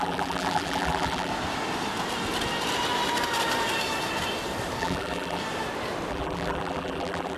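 Atomik Barbwire mini RC speed boat running flat out, its electric motor giving a steady high whine over the hiss of water spray from the hull.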